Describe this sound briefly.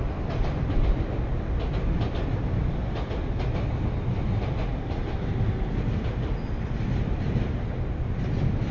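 JR Chuo-Sobu Line local train passing on an elevated railway viaduct.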